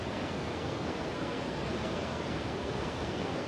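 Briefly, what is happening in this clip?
Waterfall pouring into a rocky pool.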